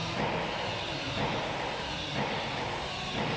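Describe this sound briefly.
Hangar background noise.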